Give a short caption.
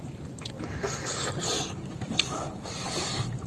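A person chewing and smacking their lips with a mouthful of rice eaten by hand, close to the microphone. Sharp wet smacks and clicks come scattered throughout, with short stretches of louder chewing.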